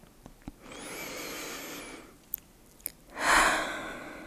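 A woman's deep breath taken into a close microphone: a long, soft inhale, two faint clicks, then a louder exhale like a sigh that trails off.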